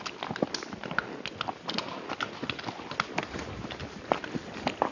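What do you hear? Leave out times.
Horse's hooves clopping irregularly on a stony dirt trail as it is ridden along.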